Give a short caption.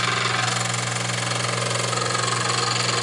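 Motor-driven grinding wheel on a lathe-mounted radius tool grinder, running with a steady hum while a small form tool is ground against it. The grinding hiss swells and fades several times as the tool is swept through its radius.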